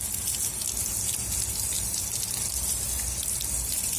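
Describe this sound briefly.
Water from an outdoor tap running over a bunch of purslane held under it and splashing onto concrete, a steady spatter throughout.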